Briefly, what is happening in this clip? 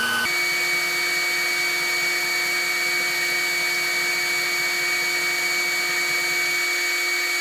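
TIG welder arc running steadily while welding beads on steel: an electrical hum of several steady high tones. The tone shifts abruptly to a different pitch a few times.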